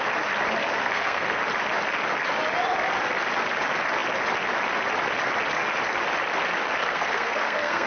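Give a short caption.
An audience applauding steadily and loudly throughout, a long, unbroken round of clapping.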